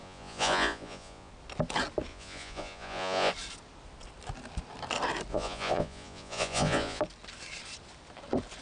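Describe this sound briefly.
A hatchet blade cutting through a baked pizza on a wooden board: the crust crunching and sharp knocks as the blade strikes the board, over several separate strokes.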